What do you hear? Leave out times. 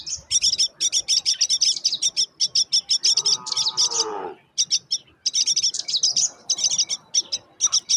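Common myna nestlings begging: long runs of rapid, high, scratchy chirps with short breaks.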